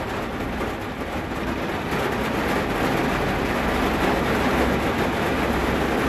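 Rain falling on a car, heard from inside the cabin: a steady hiss, with a low rumble that grows louder in the second half.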